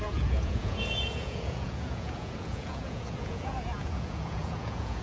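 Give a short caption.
City street ambience: traffic running past with a steady low rumble, and scattered voices of passers-by.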